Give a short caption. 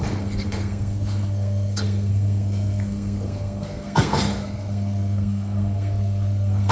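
Steel headlock feed barriers clanking and rattling again and again as cows move their heads in them while eating hay.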